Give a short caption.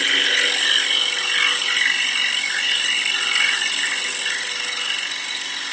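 Bowl gouge cutting into the inside of a spinning sycamore bowl on a wood lathe: a continuous hiss of shavings coming off the cut, over the lathe's steady whine.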